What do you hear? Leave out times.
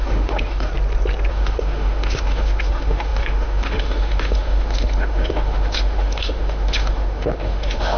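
Noodles slurped in four long pulls, with wet chewing and small clicks in between. A steady low hum runs underneath.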